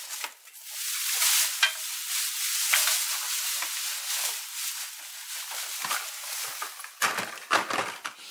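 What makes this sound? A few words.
plastic bag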